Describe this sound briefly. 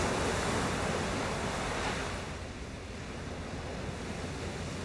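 Sea surf breaking and washing on the beach, with strong wind rushing over the microphone.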